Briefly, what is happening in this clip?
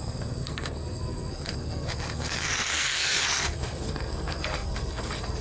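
A freshly hand-sharpened wakizashi blade slicing down through a sheet of paper.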